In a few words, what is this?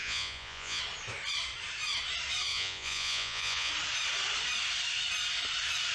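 bird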